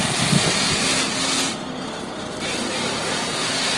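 Forklift running steadily: a broad hiss with a faint low hum, dipping a little in loudness for about a second midway.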